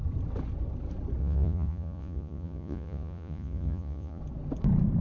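Steady low rumble of a small outboard boat under way at sea, with wind buffeting the microphone. Near the end the noise turns abruptly louder.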